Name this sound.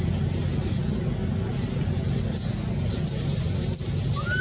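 monkey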